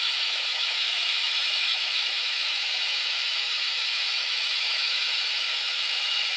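Steady hiss of compressed air leaking out past the shaft seal at the end of a Coats 5030A tire changer's rim clamp air cylinder, with the wet shaft bubbling at the leak; the owner takes it for a worn seal. The hiss drops sharply near the end.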